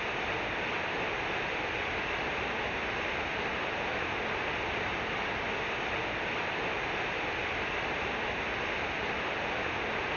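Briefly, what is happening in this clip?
Water pouring from concrete fountain spouts and splashing into the pool below: a steady, unbroken rush of falling water.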